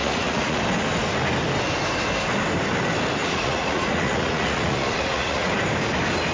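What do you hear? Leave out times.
Autorack freight cars rolling past: a steady, loud noise of steel wheels on rail, with a faint thin high squeal of wheels.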